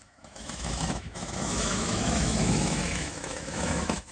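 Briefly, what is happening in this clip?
Box cutter slicing through thick corrugated cardboard on the side of a pallet box. A few sharp knocks come early.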